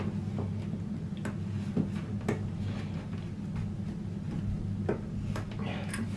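Irregular small clicks and ticks from a chrome toilet roll holder being twisted by hand to tighten it onto its wall fixing, over a steady low hum.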